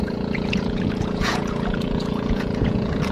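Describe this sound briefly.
A small wooden fishing boat's engine idling steadily, with a few light knocks and splashes as a longline is hauled in by hand over the side.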